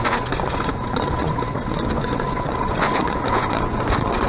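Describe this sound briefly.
Kona mountain bike rolling over a rough, frozen trail: steady tyre noise with frequent rattles and knocks as it jolts over bumps, and a thin steady whine throughout.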